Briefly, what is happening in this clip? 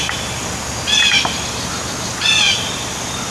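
An animal call outdoors.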